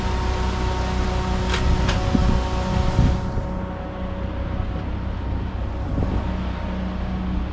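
Steady low hum and rumble of an idling vehicle engine, with two sharp clicks about one and a half seconds in.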